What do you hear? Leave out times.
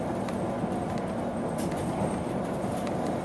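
Cabin noise aboard a BYD large electric bus under way.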